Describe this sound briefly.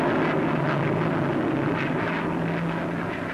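Jet noise from a Gloster Javelin's twin Armstrong Siddeley Sapphire turbojets as the delta-wing fighter climbs steeply.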